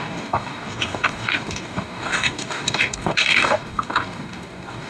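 A puppy chewing and gnawing on a small piece of wood: faint, irregular clicks and crunches, the loudest a little past three seconds in.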